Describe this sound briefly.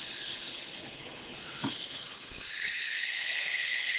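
CNC router's automatic tool changer swapping tools.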